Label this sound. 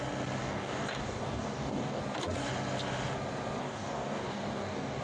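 excavator engine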